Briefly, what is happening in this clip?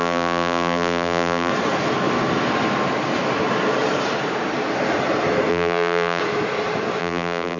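V/Line passenger carriages rolling away on the rails behind an N class diesel locomotive, a steady rumble that slowly fades as the train recedes.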